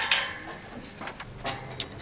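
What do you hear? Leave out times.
A few light knocks and clinks of metal being handled: aluminium loading ramps and tools on a truck's rear deck.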